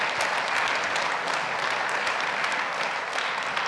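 An audience in a large hall applauding steadily, a dense patter of many hands clapping.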